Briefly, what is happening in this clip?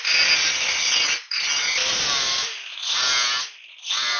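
Angle grinder with an abrasive disc grinding a steel knife blade down to bright metal. It runs in a string of loud passes broken by short, abrupt gaps.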